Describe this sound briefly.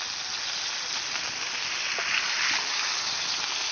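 Masala-coated pomfret fish frying in plenty of oil on a cast-iron tawa over curry leaves, sizzling steadily.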